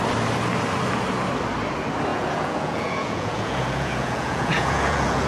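City street ambience: cars driving slowly past on the street, with a low engine hum that grows from about three and a half seconds in, over a steady background of traffic noise.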